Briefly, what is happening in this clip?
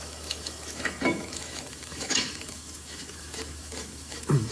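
A few sharp metallic clinks and light handling noises as a lug nut is fitted onto a wheel stud to hold a new front brake rotor against the hub, over a steady low hum.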